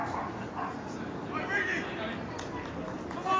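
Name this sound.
crowd voices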